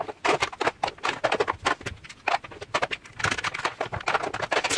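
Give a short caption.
Plastic makeup containers and compacts clicking and clattering as they are picked up, set down on a wooden floor and packed into a clear plastic organizer; irregular knocks and taps throughout.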